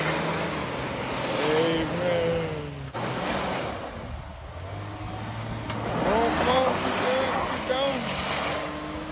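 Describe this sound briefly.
Small SUV's engine revving hard as its front wheels spin and churn through deep mud and water, splashing. Later the engine note rises and falls as the wheels find grip and the car pulls free, with excited whoops over it.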